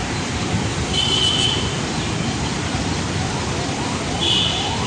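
Steady outdoor traffic noise with two short high chirps. In the second half a faint siren starts, rising in pitch over and over.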